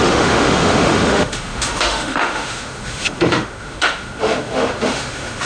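Steady rush of sea surf and wind that cuts off suddenly about a second in, giving way to a few separate knocks and rubbing as a surfboard and gear are handled.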